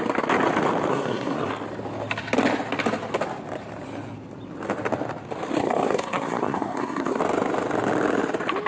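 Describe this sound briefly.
Skateboard wheels rolling over brick pavers, the rumble swelling and fading as the boards pass. Sharp clacks of the boards popping and landing tricks come again and again throughout.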